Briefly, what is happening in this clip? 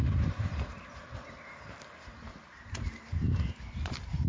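Outdoor ambience on a walk: irregular low thumps and rumble on a handheld phone microphone as it is carried along.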